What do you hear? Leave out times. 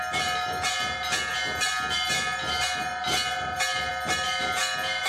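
Hindu temple bells rung rapidly and without pause.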